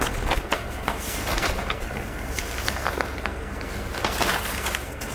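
Handling noise as a steel-and-wood tripod lamp's parts and their packaging are moved about: irregular knocks and clicks mixed with short rustles, over a faint steady hum.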